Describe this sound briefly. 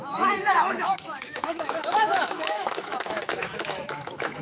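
Referee's whistle.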